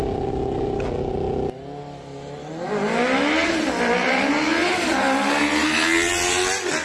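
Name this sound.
motorcycle engine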